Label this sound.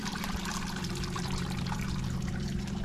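waterfall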